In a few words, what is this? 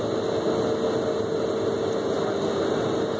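mixer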